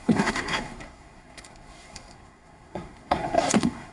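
A small hand trowel scraping and scooping potting soil into a ceramic planter: two short bursts of gritty scraping with sharp clicks, about three seconds apart.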